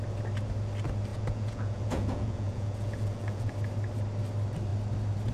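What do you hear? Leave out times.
Steady low hum of kitchen machinery, with scattered light knocks and clicks of food preparation.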